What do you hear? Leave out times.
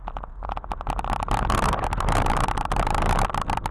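Wind rushing over a handlebar-mounted action camera and a BMX bike's tyres rolling over a dirt track, full of rattles and knocks from the bike.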